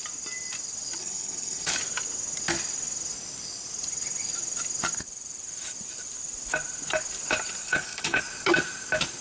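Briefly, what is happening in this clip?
Insects chirring in a steady high drone.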